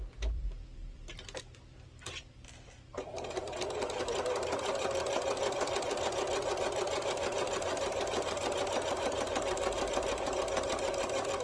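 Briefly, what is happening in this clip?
Singer Classic domestic sewing machine top stitching.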